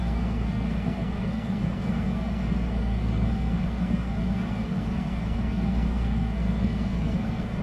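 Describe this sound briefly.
Air conditioner running with a steady low hum.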